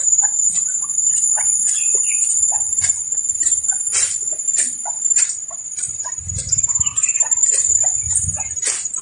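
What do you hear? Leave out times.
Rural outdoor ambience: a steady high-pitched insect buzz, with scattered short clucks of chickens and bird chirps, and light, irregular taps of brisk footsteps on wet pavement.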